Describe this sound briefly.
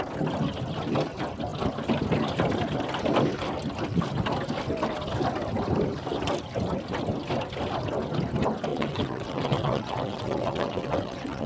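Small waves lapping and splashing irregularly against the hull of an aluminum fishing boat sitting on choppy water.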